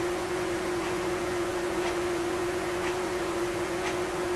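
A clock ticking softly about once a second over a steady hum.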